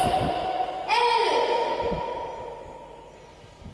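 A woman's voice singing drawn-out notes, with a long held note starting about a second in and fading away near the end.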